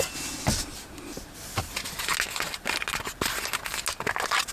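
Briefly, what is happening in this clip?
Making a mug of coffee by hand: packaging rustles and tears.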